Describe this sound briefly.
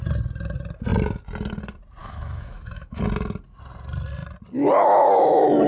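Leopard roaring.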